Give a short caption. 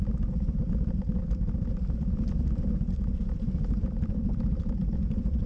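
Bicycle riding over cobblestones: a loud, constant rumble and rattle as the tyres and frame jolt on the stones.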